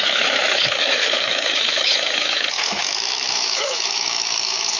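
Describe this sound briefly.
Small electric motor and gearbox of a toy tractor running steadily as it drives.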